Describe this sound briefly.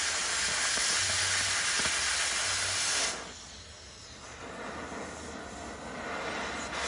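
Oxy-acetylene cutting torch hissing steadily as its flame and oxygen jet cut through steel plate, throwing sparks.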